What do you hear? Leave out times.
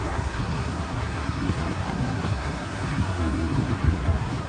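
Yamaha R15's single-cylinder engine running steadily as the motorcycle rides along, with a rush of wind noise, gradually getting louder.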